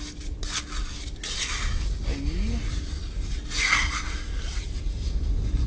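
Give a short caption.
A plastic shovel and a hand scraping and digging into wet beach sand.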